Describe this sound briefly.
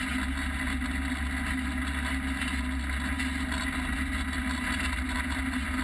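Polaris RZR side-by-side's engine running at a steady pace while the vehicle drives along, heard from inside the open cab.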